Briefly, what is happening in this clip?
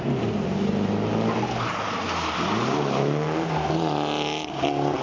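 Nissan S14's engine revving up and down again and again as the car drifts on wet tarmac, with tyre and spray noise underneath.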